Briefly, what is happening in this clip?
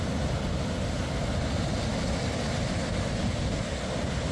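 Ocean surf breaking and washing up a sandy beach, a steady rushing with wind rumbling on the microphone.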